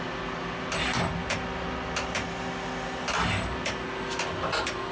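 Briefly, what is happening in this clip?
Brother TC-S2A CNC drill tap center during a tool change.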